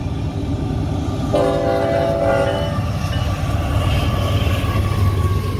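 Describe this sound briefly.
Union Pacific diesel locomotives hauling a double-stack intermodal train past.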